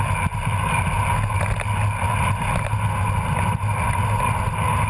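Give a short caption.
Steady wind rush and road noise on a bicycle-mounted camera's microphone as a road bike rides along pavement and picks up speed.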